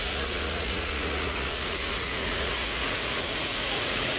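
Steady road traffic on a wet road, with a motorcycle and a heavy truck passing: an even hiss with a deep rumble under it that eases about three and a half seconds in.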